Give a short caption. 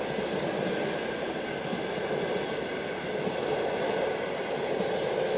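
Passenger coaches of a diesel-hauled train rolling past on the rails, with the wheels clattering over rail joints.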